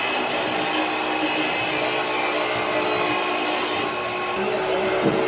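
A machine running steadily on site: a continuous motor whine over a hiss, with no change in speed.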